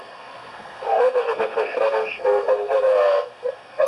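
Speech heard through a telephone line, with a short pause about a second in.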